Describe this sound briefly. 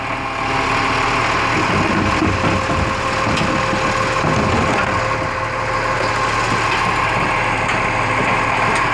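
Side-loading garbage truck's engine running steadily at idle, with scattered knocks and clatter from its lifting arm and the wheelie bins.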